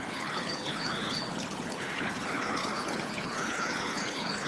I got the ferry from Falmouth to St Maws in a stiff westerly wind, but on landing and only after a short walk I came across a lovely sheltered valley with a large Rookery in it. A small stream ran down the valley along side a small playground, and in the oak trees above were the young rooks in their nests. Sony M10 built-in mics.
England, UK, 22 March 2018